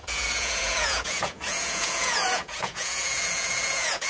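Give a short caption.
Cordless drill fastening the pallet-wood backrest slats, run in a dozen or so short bursts.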